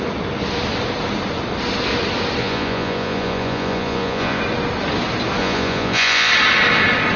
hardware wholesale U Pergamonky
one of the last wholesale iron factory hall in Prague.